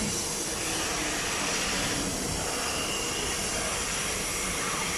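SMRT Kawasaki-Sifang C151B metro train pulling into the platform and slowing, a steady rumble of wheels on rail with a faint high whine from the motors and brakes a couple of seconds in.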